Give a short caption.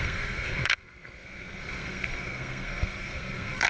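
Chairlift loading and ride.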